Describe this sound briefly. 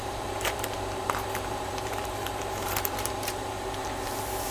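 Sparse crinkles and crackles of a clear plastic mushroom grow bag being handled with gloved hands, over a steady machine hum.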